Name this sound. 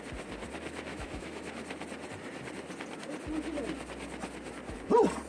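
dog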